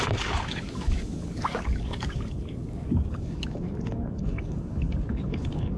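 A string of snapper splashes into the sea at the start, then water sloshes and laps against the side of the small boat, with small knocks.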